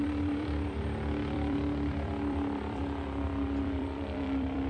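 Diesel pickup truck's engine running flat out under heavy load as it drags a truck-pulling sled, the note held steady at high revs with black smoke pouring from the exhaust.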